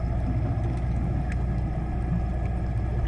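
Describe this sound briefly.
Underwater recording of a steady low boat-engine hum carried through the water.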